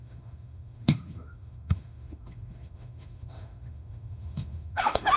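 A puppy barks briefly about four and a half seconds in, during play; earlier, two sharp thumps sound about a second apart.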